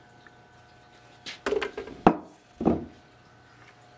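A rehung axe laid down on a wooden workbench: a short clatter and knocks of its steel head and wooden handle on the wood, with a sharp knock about halfway through and a last one soon after.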